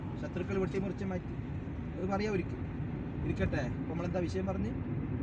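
Talking over the steady low rumble of a Kia car driving on the road, heard from inside the cabin.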